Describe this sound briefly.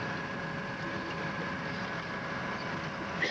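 Snowcat tracked snow vehicle running steadily as it drives through deep snow.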